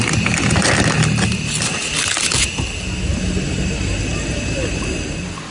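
Brown paper wrapping being crinkled and pulled off the neck of a glass shochu bottle, with a louder rip about two seconds in.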